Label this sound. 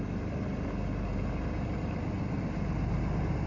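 truck engine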